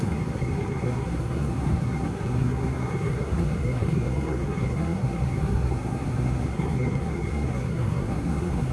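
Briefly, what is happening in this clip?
Cabin noise of a Boeing 747-400 taxiing.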